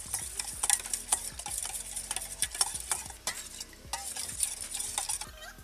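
Metal spoon stirring a sauce in a stainless steel bowl, with irregular clinks and scrapes of the spoon against the bowl.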